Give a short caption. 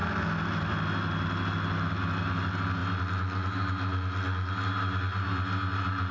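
Multicopter's electric motors and propellers heard from its onboard camera: a loud, steady buzzing drone with small rises and falls in pitch as it flies.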